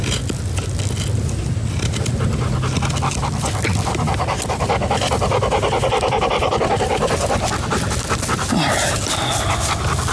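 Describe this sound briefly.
A dog panting in stretches, with small sharp clicks and scrapes from a knife shaving dry wood.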